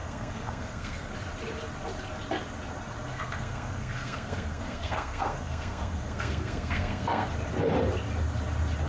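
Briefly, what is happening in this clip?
Dishes being washed by hand at a kitchen sink: water running with scattered knocks and clatters of dishes and utensils.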